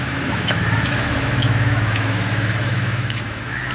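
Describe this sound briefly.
Close-up eating sounds of fish curry and rice eaten by hand: chewing and biting with frequent wet mouth clicks and smacks, and squelches of rice being mixed in the curry with the fingers.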